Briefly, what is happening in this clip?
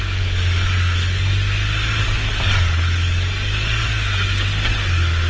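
Polaris Ranger 6x6 utility vehicle's engine running under way over rough, tussocky ground, heard from inside the cab.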